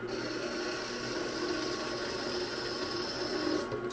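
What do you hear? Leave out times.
CNC machine's slitting saw cutting through a small 304 stainless steel bar to part off a tiny part, over the steady hum of the running machine.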